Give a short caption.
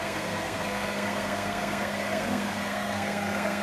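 Hand-held hair dryer running steadily, a continuous blowing rush with a steady motor whine.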